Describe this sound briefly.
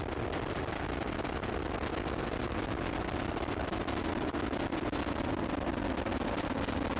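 Space Shuttle Discovery's launch roar during ascent: a steady, crackling rumble from its twin solid rocket boosters and three main engines.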